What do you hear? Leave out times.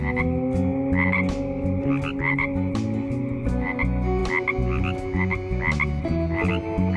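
Frog croaking.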